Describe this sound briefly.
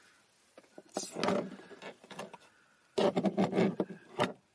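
Small hand tools and a loose screw being handled on a plastic dashboard shelf.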